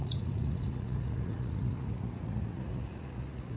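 Steady low rumble of road and traffic noise while riding an electric bike slowly behind stop-and-go cars and a delivery truck, with two short clicks in the first half-second.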